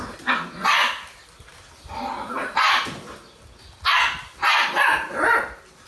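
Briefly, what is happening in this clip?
Six-week-old Old English Sheepdog puppies barking in play.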